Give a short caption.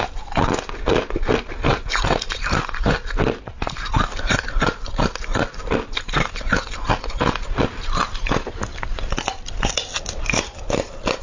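Hard ice being bitten and chewed close to the mouth, a continuous run of sharp cracks and crunches as the pieces break between the teeth.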